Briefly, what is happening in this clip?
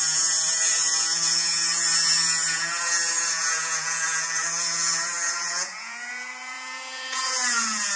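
Dremel rotary tool grinding out the motor-mount holes in a metal RC buggy chassis plate: a steady motor whine that drops in pitch under load, with a bright grinding hiss while the bit is cutting.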